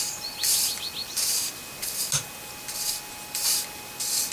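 Hot soldering iron tip wiped across a wet sponge to clean off excess solder, sizzling in short hissy bursts about once every two-thirds of a second. One sharp click about halfway through.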